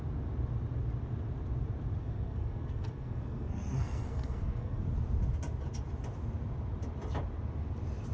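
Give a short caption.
Steady low rumble.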